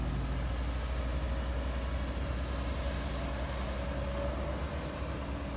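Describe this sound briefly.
Caterpillar hydraulic excavator's diesel engine running steadily while the machine swings and raises its boom. Faint tones above the low engine sound shift up and down in pitch now and then as the hydraulics work.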